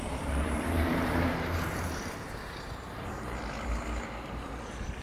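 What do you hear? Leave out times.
A motor vehicle passing by on the street.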